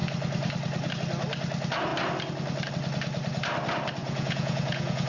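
Engine running steadily with a low, fast, even beat, most likely one of the club's stationary engines. Over it come several sharp hits of drumsticks on steel oil barrels.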